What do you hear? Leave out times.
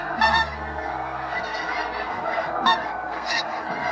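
A large flock of snow geese calling overhead: a dense, unbroken chorus of many overlapping honks.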